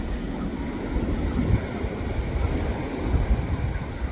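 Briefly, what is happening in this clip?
Ocean surf washing against the shore, with gusty wind buffeting the microphone.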